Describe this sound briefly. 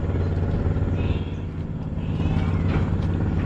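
An engine running steadily at an even, low pitch, with no change in speed.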